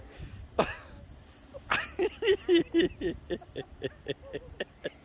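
A child laughing in a long run of quick, rhythmic giggles, about five a second, starting about one and a half seconds in.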